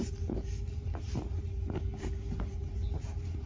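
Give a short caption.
Pug digging and scratching at its fleece dog bed with its paws: irregular quick scratches and rustles, over a steady background hum.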